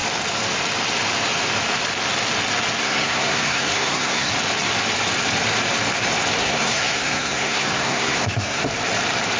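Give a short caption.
Canned bean liquid sizzling and bubbling steadily in a hot cast iron skillet over bacon fat, onion and brown sugar.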